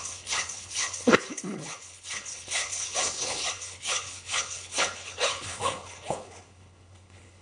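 Butcher's hand bone saw rasping back and forth through a ram's shoulder, about three strokes a second, splitting the joint through the bone; the sawing stops near the end.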